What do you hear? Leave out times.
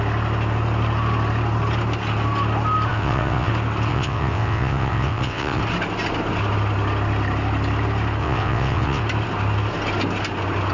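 Farm tractor's diesel engine running steadily while the tractor is driven.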